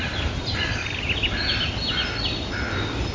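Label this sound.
bird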